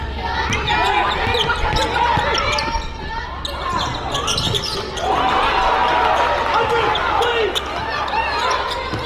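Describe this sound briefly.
Live sound of a basketball game in a gym: a basketball dribbling and bouncing on the hardwood floor amid players' and spectators' voices and shouts.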